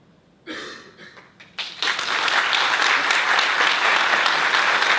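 Audience applause: after a short lull, a large crowd starts clapping abruptly about two seconds in, and the clapping holds steady and dense.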